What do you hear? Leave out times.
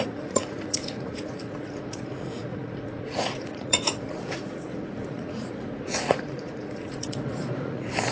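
Metal fork clinking and scraping against a ceramic plate of saucy tteokbokki, a few sharp clinks spread through.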